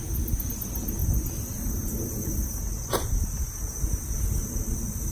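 Steady high-pitched insect chorus, crickets or similar, over a low outdoor rumble, with a single sharp click about three seconds in.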